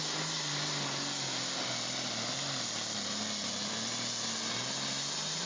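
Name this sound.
pulling tractor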